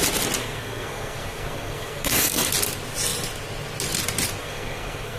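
Aluminium foil crinkling as it is peeled back from a steamed pot of biryani, with the clink of the aluminium pot lid being lifted off, in about four short, sharp bursts.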